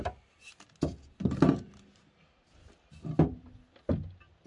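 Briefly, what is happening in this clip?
Gear being handled on a pickup tailgate and in a wooden storage box: an irregular run of knocks and thuds, with a couple of longer rustling bursts.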